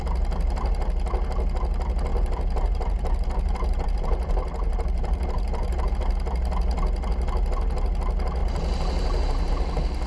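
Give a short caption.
Dragster engine idling loudly and steadily.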